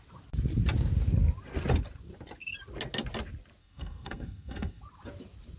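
Knocks and clatter from handling things, with a burst of low rumbling noise about half a second in and several sharp knocks after it.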